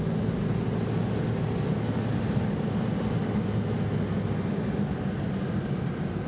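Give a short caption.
Engine and road noise of a moving vehicle heard from inside the cabin. The low engine hum steps up and down in pitch a few times as the speed changes.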